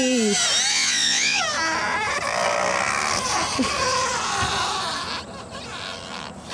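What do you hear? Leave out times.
A man's long "wee" call, falling in pitch, as he rides down a metal playground slide.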